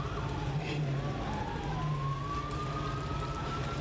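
Emergency vehicle siren changing from a fast yelp to a slow wail: about half a second in the quick up-and-down cycles stop, and the tone then rises slowly and holds high near the end. A steady low engine hum runs underneath.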